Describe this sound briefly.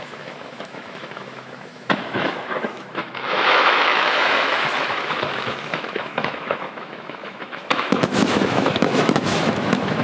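Fireworks display.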